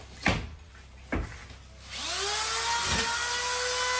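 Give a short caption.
A handheld power tool, in use hanging sheetrock, running with a steady high whine that sags in pitch again and again as it takes load and now and then winds down and spins back up. Sharp knocks come in between.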